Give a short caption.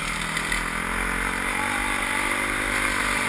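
Enduro dirt bike engine heard on board, its pitch rising and falling over and over as the throttle opens and closes and the gears change over a rough dirt track, louder in several stretches of hard acceleration.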